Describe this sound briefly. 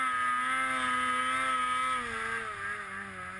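Snowmobile engine running under load through deep powder, its pitch rising and falling with the throttle.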